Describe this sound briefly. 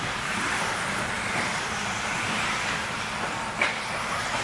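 Electric 2WD RC buggies with 17.5-turn brushless motors racing on an indoor dirt track, a steady hiss of motors and tyres.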